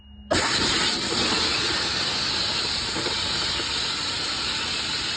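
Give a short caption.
Titan II rocket engine static firing on a vertical test stand.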